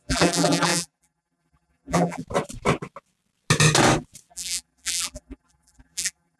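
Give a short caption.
Cloth rustling and flapping as a long strip of velvet trimming is lifted and laid down on the fabric.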